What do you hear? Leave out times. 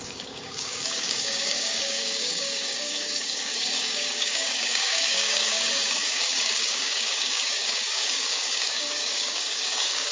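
Bele (sand goby) fish frying in hot mustard oil in a wok.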